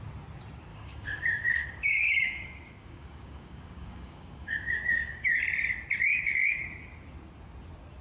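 Yellow finches (canarios) calling: a short run of quick high chirps about half a second in, then a longer run from about four and a half seconds in.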